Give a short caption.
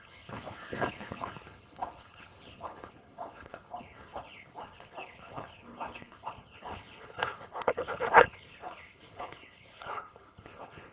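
Domestic chickens clucking again and again in short calls, over a steady high chirping background.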